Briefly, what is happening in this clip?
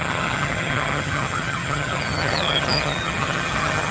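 An emergency vehicle siren wailing in four slow rising-and-falling cycles.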